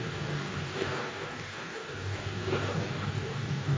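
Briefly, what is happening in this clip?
Clothes being washed by hand: wet fabric scrubbed and sloshed in water, with splashing and a few sharp knocks. A low hum comes and goes underneath.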